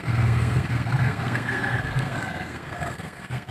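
A low, steady engine hum from a vehicle, loudest about half a second in and fading toward the end.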